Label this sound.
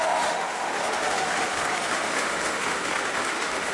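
applause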